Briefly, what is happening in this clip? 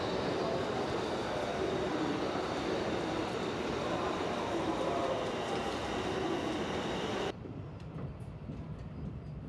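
Twilight Express sleeper train running on the rails, heard from inside the car: a steady low rumble with scattered clicks and knocks from the track.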